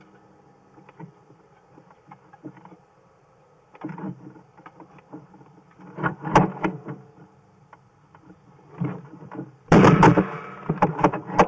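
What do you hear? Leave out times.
Sewer inspection camera head being handled at the pipe opening, picking up irregular knocks and clatter over a low steady hum.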